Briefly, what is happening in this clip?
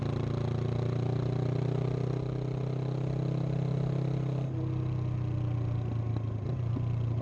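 Honda CB500X's 471 cc parallel-twin engine running.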